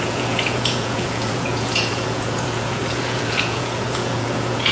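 Scattered wet clicks and squishes of sauce-covered crab legs being picked apart by hand and the meat dug out and eaten, over a steady low hum.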